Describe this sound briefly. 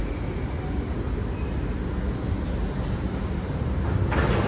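Singapore MRT train running, heard from inside the carriage.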